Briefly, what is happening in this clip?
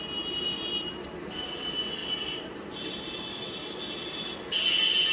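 Gas burner roaring under a kadhai of hot oil while puris deep-fry, the oil sizzling.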